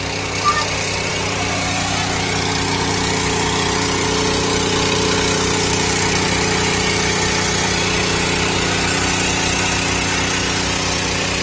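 An engine running steadily at an even speed, with a low, even pulsing throb.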